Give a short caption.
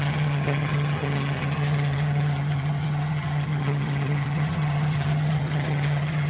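Reinert P530 concrete pump's engine running steadily.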